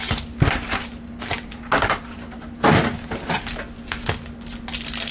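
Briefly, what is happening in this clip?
Foil trading-card pack wrappers crinkling and tearing as gloved hands open the packs: an irregular run of sharp crackles.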